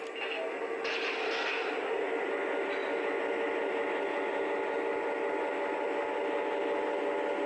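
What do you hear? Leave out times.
Lionel Legacy NYC GP-7 O-gauge locomotive's onboard diesel engine sound playing from its speaker, a steady hum, with the model's wheels rolling on the track.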